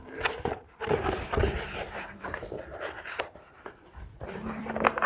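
A curled paper photo print rustling as gloved hands unroll it and smooth it flat inside a wooden frame, with irregular scuffs and small taps.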